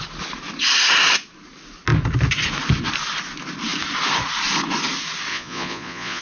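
A short hiss of aerosol cleaner from a dye-penetrant kit's spray can, about half a second long, a little over half a second in. Then a cloth rag rubs around a ceramic bowl to wipe it clean.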